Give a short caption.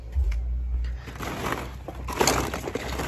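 Rustling and clattering of small handled objects.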